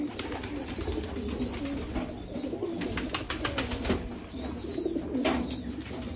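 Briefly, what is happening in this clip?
A flock of domestic pigeons cooing in a low, continuous murmur.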